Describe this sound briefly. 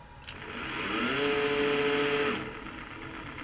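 Brushless current-controlled electric screwdriver (Nitto Kohki delvo) driving a machine screw into a steel plate. There is a click as the bit meets the screw head.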